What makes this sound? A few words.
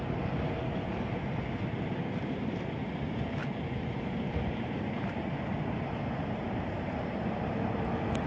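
ambient noise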